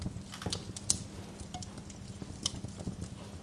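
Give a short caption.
Typing on a laptop keyboard: a run of soft, irregular key clicks with a few sharper clicks, over a steady low rumble.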